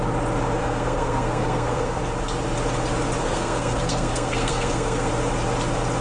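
Chicken pieces deep-frying in hot oil: a steady sizzle and bubbling with a few small crackles, over a low steady hum.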